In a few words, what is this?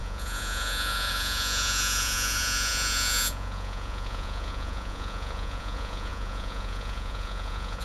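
bench grinder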